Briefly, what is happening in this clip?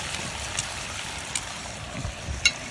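Pork and vegetables sizzling steadily in an aluminium pot over a campfire, with a few sharp clicks of metal tongs against the pot as the food is turned.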